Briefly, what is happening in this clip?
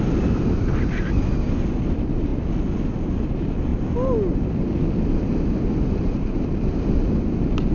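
Airflow buffeting the camera microphone during a tandem paraglider flight: a steady, loud, low rushing of wind.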